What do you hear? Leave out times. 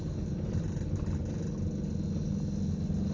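Steady engine and road noise inside the cabin of a moving car.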